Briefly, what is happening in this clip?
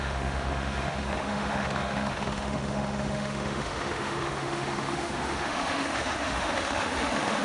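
Light helicopter's rotor and engine running loudly as it climbs away and flies overhead.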